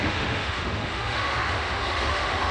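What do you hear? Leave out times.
Jet2 Boeing 737's twin CFM56 turbofan engines at full takeoff thrust as the airliner rolls down the runway.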